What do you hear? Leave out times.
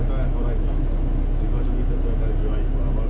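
Cabin sound aboard a London double-decker bus: a steady low engine and road rumble as the bus drives.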